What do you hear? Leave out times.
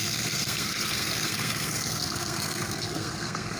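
Potato slices deep-frying in hot oil in an iron kadai.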